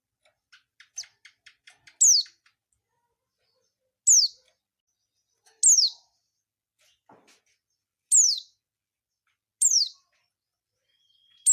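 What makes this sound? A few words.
white-eye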